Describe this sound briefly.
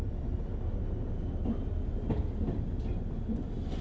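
Running sound inside the motor car of a JR West 103 series electric train: a steady, loud rumble of wheels on rail with irregular clicks of rail joints.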